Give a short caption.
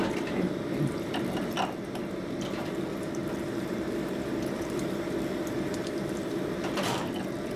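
Pin-honing machine honing a piston's wrist-pin hole to fit the pin: a few handling clicks and knocks.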